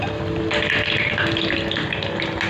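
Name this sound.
deep frying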